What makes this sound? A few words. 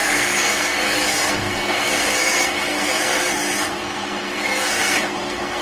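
wood lathe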